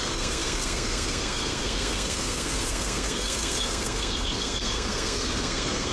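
Steady outdoor ambience hiss with faint, high chirping in a few short clusters near the middle.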